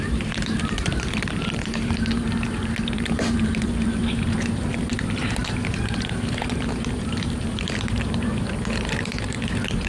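Several cats chewing dry kibble, a run of irregular crisp crunches, over a faint steady hum.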